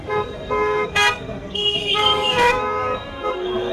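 Car horn honking: a few short toots, then a longer blast of about a second, in a steady two-note tone.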